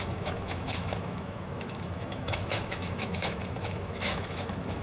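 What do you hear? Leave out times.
Large kitchen knife cutting the core out of a half head of white cabbage: short, irregular crisp crunches as the blade cuts through the firm leaves.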